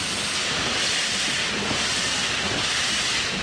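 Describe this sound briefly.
Steam locomotive pulling away, its steam hissing loudly amid clouds of steam at track level.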